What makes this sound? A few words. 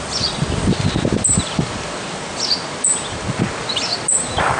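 bird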